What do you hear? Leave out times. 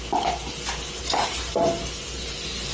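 A spoon knocking and scraping against a bowl and an aluminium cooking pot: a string of short, sharp taps, about seven in all.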